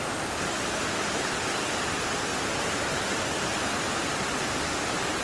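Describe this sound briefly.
Tall waterfall pouring down a rock face partly sheathed in ice: a steady, unbroken rush of falling water.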